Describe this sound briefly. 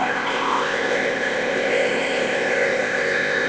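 Hot-air gun blowing steadily to shrink heat-shrink tubing over soldered wire joints.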